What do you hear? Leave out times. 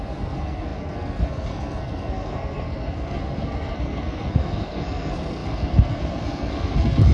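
A pair of Class 33 diesel locomotives running, their Sulzer eight-cylinder engines growing steadily louder as the train approaches.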